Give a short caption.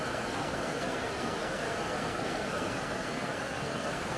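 Rushing water of a rocky mountain stream.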